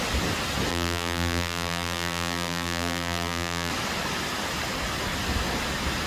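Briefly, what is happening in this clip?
Tall waterfall plunging down a rock cliff.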